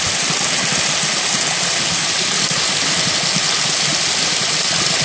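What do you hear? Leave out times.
Small creek running over rocks.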